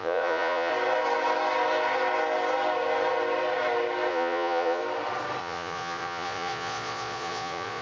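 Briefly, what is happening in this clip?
A BNSF diesel locomotive's air horn sounding a chord of several notes.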